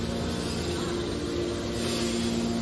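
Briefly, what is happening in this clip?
Y81T hydraulic scrap metal baler's power unit running: a steady machine hum from its electric motors and hydraulic pumps.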